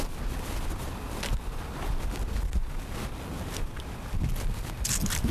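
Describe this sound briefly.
Wind buffeting a handheld camera's microphone: a loud, uneven low rumble, broken by scattered sharp knocks and bumps from handling.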